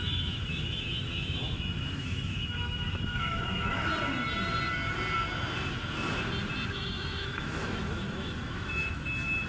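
Many motorcycle engines running together in a slow-moving pack, with riders blipping their throttles into short revs and horns sounding.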